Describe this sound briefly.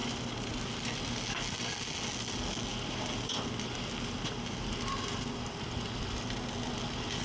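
Bacon-wrapped pork loin sizzling on the grate over a charcoal fire, a steady hiss. A few sharp clinks of utensils cut through it.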